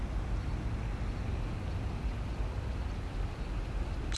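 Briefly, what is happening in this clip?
A smartphone camera's shutter sound.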